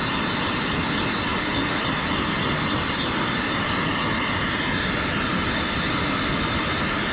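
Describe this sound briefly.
A dog grooming blower dryer running continuously at a steady speed, a loud rushing of air with a steady high whine from its motor.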